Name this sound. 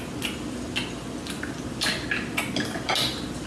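crab shell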